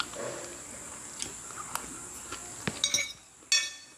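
Metal spoon and fork clinking and scraping against a ceramic plate, with a few sharp ringing clinks from about three seconds in.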